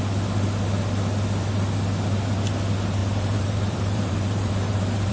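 Steady low hum with a faint even hiss, like a fan or appliance motor running.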